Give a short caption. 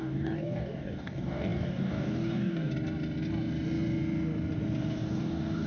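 Demolition-derby cars' engines and a side-by-side UTV's engine running and revving, the pitch rising and falling several times, with voices over them.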